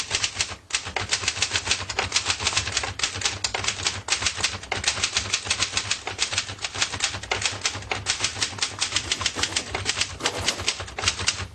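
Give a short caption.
Typewriter typing fast and without stopping, a dense run of rapid key strikes.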